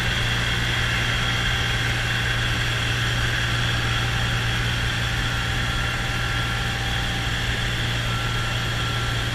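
Kubota BX2660 compact tractor's three-cylinder diesel and its front-mounted snowblower running steadily at working throttle while clearing snow, heard at a distance with a constant hum and hiss, slightly fainter near the end.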